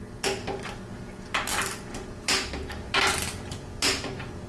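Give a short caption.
Torque wrench clicking on the head bolts of a Ford flathead V8's aluminum cylinder head as they are tightened one after another.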